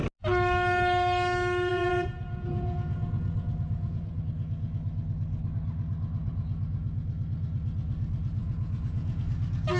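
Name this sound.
train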